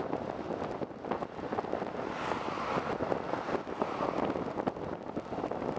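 Steady engine and road noise from a moving bus, with a constant crackle. A hiss swells about halfway through as another car passes alongside.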